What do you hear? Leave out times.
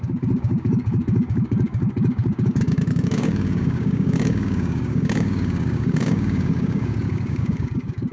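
Kohler engine of a Craftsman riding mower running at a very low idle, each firing pulse distinct and loping.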